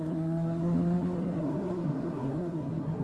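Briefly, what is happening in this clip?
Honda Ridgeline's 3.5-litre V6 heard from inside the cab while accelerating.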